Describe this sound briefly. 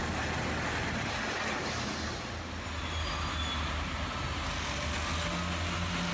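Pacer diesel railbuses running on the line.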